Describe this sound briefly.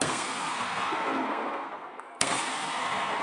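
AMT Automag III pistol in .30 Carbine firing shot after shot.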